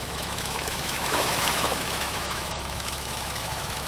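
Sea water sloshing against a fishing boat's hull, with a louder wash of water about one and a half seconds in, over the low steady hum of the boat's idling engine.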